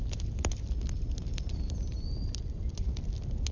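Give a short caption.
Wood fire crackling, with scattered sharp pops over a low steady rumble of the flames; a few pops stand out louder.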